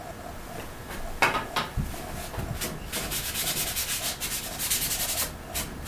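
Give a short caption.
Paintbrush scrubbing thin oil paint across a painting panel.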